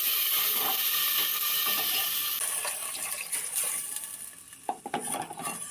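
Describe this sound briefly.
Water poured into lentils frying in hot oil in a pressure cooker.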